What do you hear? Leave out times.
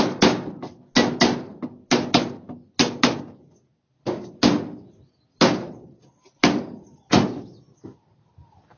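Mallet blows on a block of wood laid on an aluminium hollow plank, knocking the plank down into the truck side's frame.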